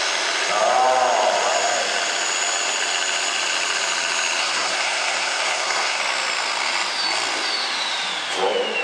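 Farm stock diesel tractor pulling a sled at full throttle: a loud, steady engine note with a high whistle over it. Over the last couple of seconds the whistle falls in pitch as the tractor comes to a stop at the end of its pull.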